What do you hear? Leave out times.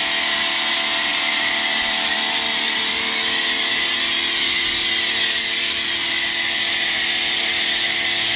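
Pressure washer running steadily, its motor and pump humming under a loud, even hiss of water and soap spraying from a foam cannon.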